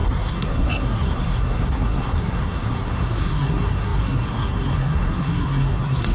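Steady low outdoor rumble, with a low hum that comes in about three seconds in and a few sharp clicks near the end.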